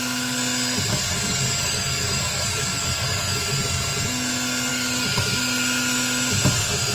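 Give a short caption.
Diode laser engraver rastering.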